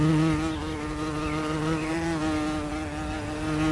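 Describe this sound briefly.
A flying insect buzzing.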